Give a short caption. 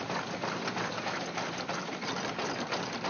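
Wooden hand-cranked winnowing mill (fanning mill) running: a steady, fast clatter of its gears and shaking sieves over the whir of the fan, while grain is poured into its hopper.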